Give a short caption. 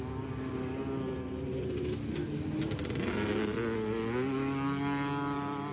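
Several two-stroke ATV race engines revving, their pitch rising and falling with each throttle change and gear shift.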